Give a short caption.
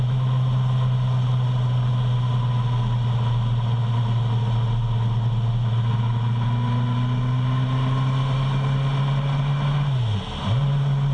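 Suzuki Bandit 650's inline-four engine running steadily at cruising speed, with wind and road noise.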